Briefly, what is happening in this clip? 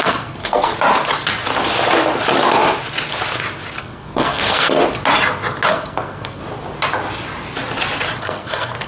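Cardboard box of an LED under-cabinet light kit being opened and unpacked by hand: irregular rustling and scraping of cardboard, crinkling of a plastic bag, and light bars and cables knocking onto the table.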